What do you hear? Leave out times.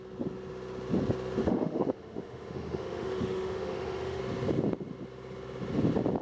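Wind buffeting the microphone in irregular gusts over a steady mechanical hum made of several held tones, like a machine or engine running nearby.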